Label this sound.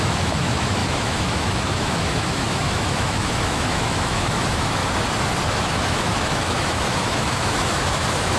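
wind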